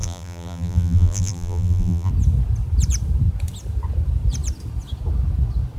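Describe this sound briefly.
Small birds chirping.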